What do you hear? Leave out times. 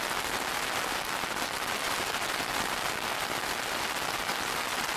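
Steady light rain falling on a clear plastic umbrella canopy: a dense, even hiss of many small drop ticks on the taut canopy.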